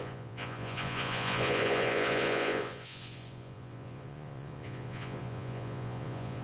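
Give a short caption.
A drill spinning over the two-stroke 50cc engine of a Cobra CM50 mini dirt bike in four bursts.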